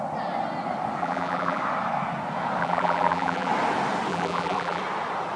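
A passing vehicle: a steady rushing noise that swells to a peak about three and a half seconds in and then fades.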